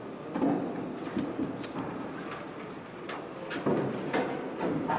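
Scattered sharp knocks and clatter of grey partition panels being handled and fitted into place, five or so impacts spread across a few seconds.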